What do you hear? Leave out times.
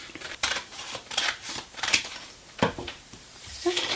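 Scissors snipping through paper, with paper and card rustling as the collage is trimmed clean: a string of short, crisp, irregular snips and shuffles.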